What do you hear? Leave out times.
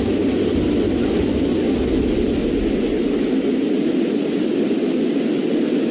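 Steady rush of water falling at a waterfall: an even, unbroken noise with no pauses.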